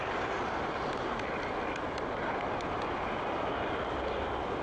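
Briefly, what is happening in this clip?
Steady rolling rumble of a garden model railway car running along its track, heard from a camera riding on the car.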